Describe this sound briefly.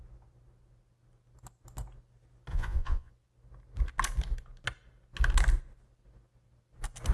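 Computer keyboard keys tapped in short bursts of a few keystrokes each.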